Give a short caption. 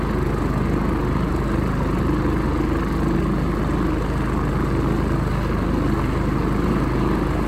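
Air ambulance helicopter running on the ground before take-off, its engines and rotor making a steady, even noise.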